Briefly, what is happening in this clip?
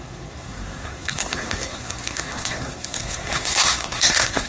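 Crinkling of a twist-wrapped chocolate candy's wrapper as it is unwrapped by hand.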